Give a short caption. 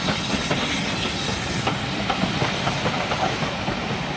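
Railway coaches rolling past with the clickety-clack of wheels over rail joints, fading away.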